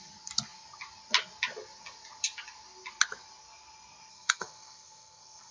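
Computer mouse clicks: several short, irregularly spaced clicks over a faint steady hum.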